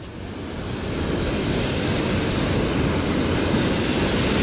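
Rough surf on rocks and wind buffeting the microphone, a loud, even rushing noise. The sound cuts out sharply for an instant just after the start, then builds back up and holds steady.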